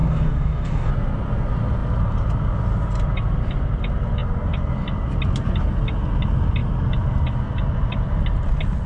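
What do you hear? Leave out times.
Volvo FM4 truck's engine running and road noise while driving, a steady low rumble.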